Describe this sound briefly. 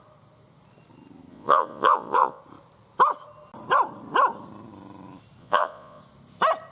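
An Indonesian village dog (anjing kampung) barking loudly and angrily.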